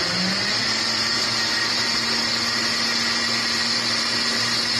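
KitchenAid K400 blender running on its smoothie setting, blending a thick shake of frozen raspberries, ice cream and milk. The motor's pitch rises during the first second as it speeds up, then it runs steady.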